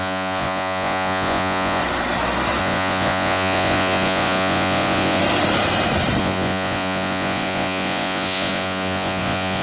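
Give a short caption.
Caterpillar 140H motor grader's diesel engine running as the grader drives about, a steady note with a whine that drifts up and down in pitch.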